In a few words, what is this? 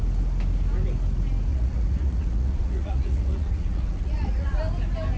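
boat engine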